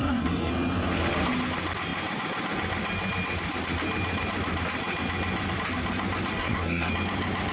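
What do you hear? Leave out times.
Diesel engines of heavy earthmoving machines running steadily under work. A backup alarm beeps in a steady repeating pattern at several points.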